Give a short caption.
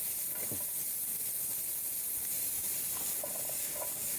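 Pre-boiled carrots, broccoli and celery sizzling in butter in a frying pan as they are tossed, a steady hiss with a few faint knocks of the vegetables and pan moving.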